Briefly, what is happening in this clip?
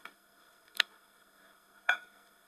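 A steel ladle clinking against the pot and a glass bowl as beef stew is served out: a handful of sharp clicks and taps.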